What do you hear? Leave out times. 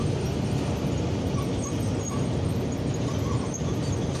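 VL82M two-section electric locomotive running light at low speed. It grows steadily louder as it approaches and passes close by, with thin high wheel squeals.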